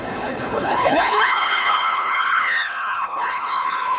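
A group of girls cheering and screaming together, many long high-pitched screams overlapping from about a second in.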